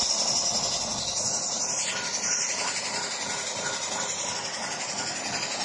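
A truck's air compressor and engine running steadily with a loud, even hiss while a gauge on the air line reads the compressor's output pressure.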